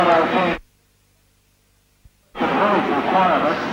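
A man's commentary voice that cuts off suddenly about a second in. The sound then drops out to dead silence for about a second and a half, with one faint tick, before the voice resumes.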